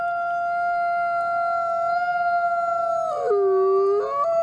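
A grey wolf howling: one long, steady high note that drops to a lower pitch about three seconds in and rises back again a second later.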